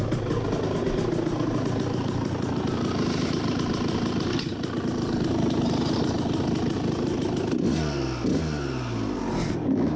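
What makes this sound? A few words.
motorcycle engine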